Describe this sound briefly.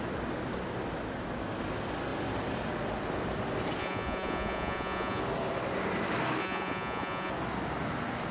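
Steady diesel engine and road noise from a Mercedes-Benz Actros fire-brigade roll-off truck pulling out.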